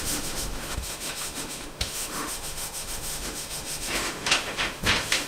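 Hands rubbing the back of a sheet of thin paper laid over an inked wood block, a faint repeated swishing, pressing the wood's texture into the paper as a print.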